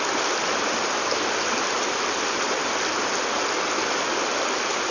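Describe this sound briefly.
Shallow, rocky stream running fast over and around stones, its small riffles giving a steady rushing and splashing that does not change.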